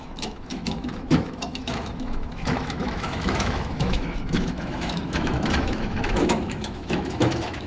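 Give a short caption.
Irregular mechanical clicking and rattling.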